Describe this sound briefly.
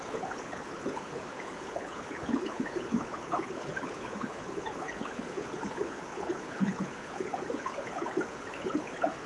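Mountain stream running over rocks: a steady rush of water with many small splashes and gurgles.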